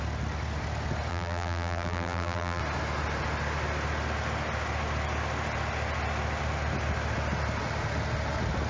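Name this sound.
car engine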